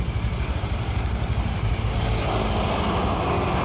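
Riding on a motorbike in city traffic: wind buffeting the microphone over road and traffic noise, starting suddenly, with a steady engine hum joining about halfway through.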